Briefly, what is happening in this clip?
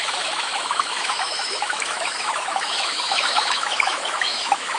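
Water trickling and splashing close by a plastic kayak as it is paddled along a slow river, a steady crackly dribble of small ticks. Faint high chirping comes and goes over it.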